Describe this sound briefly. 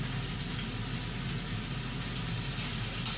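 Fish frying in a pan, a steady sizzle, with a steady low hum underneath.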